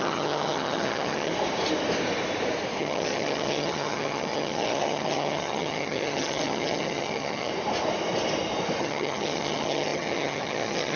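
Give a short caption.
Freight train of covered hopper wagons rolling past close by: a steady rumble of wheels on rail, with repeated clicks as the wheelsets cross rail joints.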